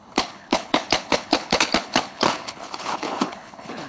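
Paintball marker firing a rapid string of about a dozen sharp shots, roughly five a second, stopping about halfway through, followed by a short stretch of softer noise.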